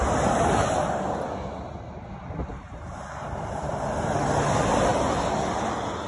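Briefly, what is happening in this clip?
Articulated lorries driving past close by, one after another.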